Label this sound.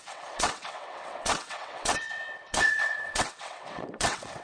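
pistol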